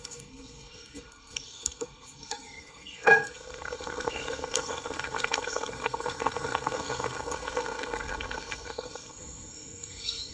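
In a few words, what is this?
cooking pot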